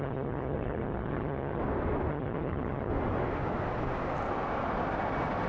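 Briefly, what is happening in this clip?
Airbus A330-200 jet engines, Rolls-Royce Trent 700 turbofans, running at high power.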